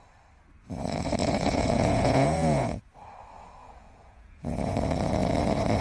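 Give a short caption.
Loud snoring.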